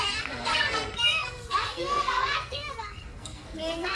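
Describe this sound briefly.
Small children shouting and squealing excitedly in play.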